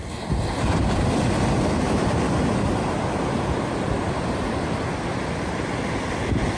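Ocean surf: a small wave breaks about half a second in, then foam washes up the sand in a steady hiss that slowly eases.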